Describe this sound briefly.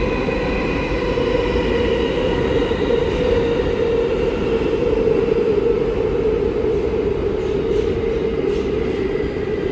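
NYC Subway 7 train (R188 car) running through the tunnel, heard from inside the car.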